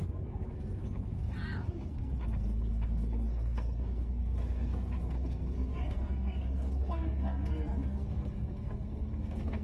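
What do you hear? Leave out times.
Alexander Dennis Enviro500 MMC double-decker bus heard from inside, its engine and transmission pulling under load.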